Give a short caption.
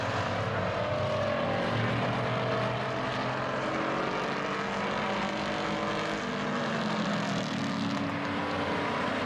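A pack of racing pickup trucks' engines running hard around a short oval track: several engines at once, their pitch rising and falling over one another as the trucks accelerate down the straights and ease into the turns.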